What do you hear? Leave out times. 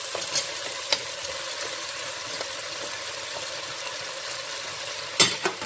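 Chicken masala sizzling steadily in a steel pot as sliced bell peppers are tipped in from a cutting board.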